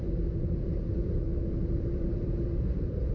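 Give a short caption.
Audi S8's twin-turbo V8 accelerating hard at full throttle, heard from inside the cabin.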